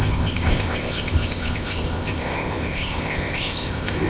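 Outdoor ambience: a steady low rumble with faint chirps of birds or insects scattered through it.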